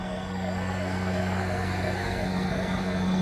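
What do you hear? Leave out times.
Emergency vehicle siren sounding a fast up-and-down yelp without a break, over a steady low hum.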